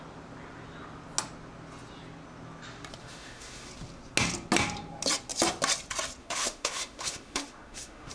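Stainless steel mixing bowls and a metal spoon clanking: a single knock, then from about halfway through a quick run of a dozen or so clanks and knocks as one bowl of filling is tipped and emptied into another.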